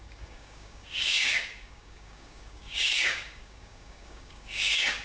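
Rhythmic swishing of scythes mowing grass: three long hissing swishes about two seconds apart, each falling slightly in pitch.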